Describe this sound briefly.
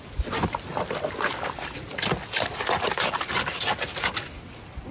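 A shovel mixing wet clay soil and water in a steel wheelbarrow: irregular scrapes and knocks of the blade against the metal tray.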